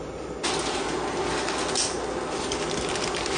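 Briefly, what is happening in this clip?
Broth boiling in a nonstick pan under a bundle of rice vermicelli noodles: a steady bubbling hiss that changes abruptly a few times, with a few sharp clicks and knocks.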